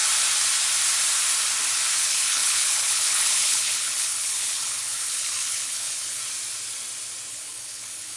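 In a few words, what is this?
sizzling pan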